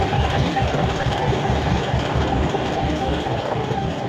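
Tractor engine running with an even low throb, belt-driving a flywheel chaff cutter that whirs along with it. The sound slowly gets quieter toward the end.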